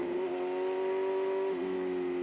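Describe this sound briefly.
BMW S1000RR inline-four engine and exhaust: it first runs at low revs off the throttle.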